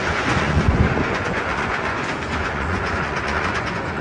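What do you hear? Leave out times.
Steady rumbling, clattering mechanical noise of amusement-park rides running, with three louder low rumbles.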